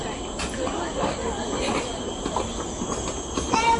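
Steady high-pitched drone of forest insects, with faint voices of people underneath and a brief louder voice near the end.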